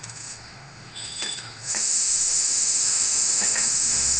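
A few faint knife clicks as small onions are cut. Then, about two seconds in, a loud steady hiss starts abruptly and keeps going.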